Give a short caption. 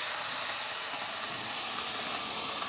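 Greenmax N-gauge Kintetsu 12410 series model train running on TOMIX track: a steady hissing rolling noise with light clicks from the wheels and mechanism.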